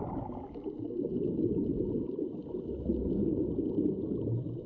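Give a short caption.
Muffled underwater rumble and water noise picked up by a submerged camera moving through the sea with a swimmer, rising and falling in uneven surges.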